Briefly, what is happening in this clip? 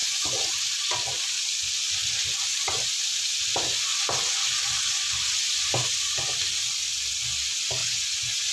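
Sliced bitter melon, onion and anchovies sizzling in oil in a wok, stirred with a wooden spatula that scrapes and knocks against the pan at irregular intervals.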